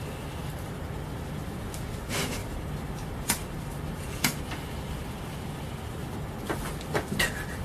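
A lighter being clicked to light small tealight candles: a handful of faint, sharp clicks at irregular intervals over quiet room tone.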